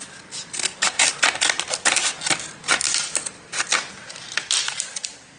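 Scissors cutting through the cardboard and clear plastic blister packaging of an M.2 SSD: a run of sharp, irregular clicks and snips.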